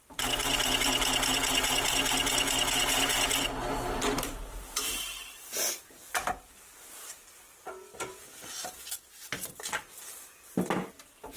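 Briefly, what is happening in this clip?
Drill press running with an adjustable circle cutter cutting a circular groove into a plywood board.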